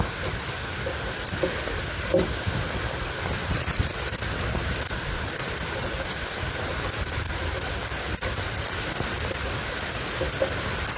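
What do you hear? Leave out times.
Small kindling fire of sassafras twigs and birch bark crackling, with scattered sharp pops.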